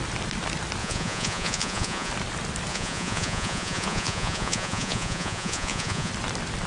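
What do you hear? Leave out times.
Steady rain sound with scattered sharp crackles from a fireplace layered in, an ambience track for concentration.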